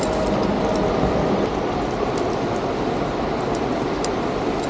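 Steady rushing of flowing water, with a few faint ticks.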